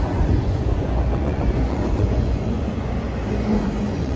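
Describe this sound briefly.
A freight train's cars, tank cars, boxcars and autoracks, rolling steadily past on a curve. Their steel wheels make a continuous loud rumble on the rails.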